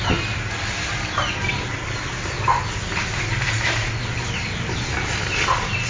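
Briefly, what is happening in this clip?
Short animal calls scattered through, over a steady low hum.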